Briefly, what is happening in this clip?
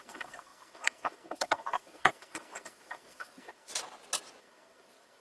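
Steel lathe fittings being handled: an irregular run of sharp clicks and metallic clinks as a dial indicator is taken off and a tool clamp is set onto the toolpost stud.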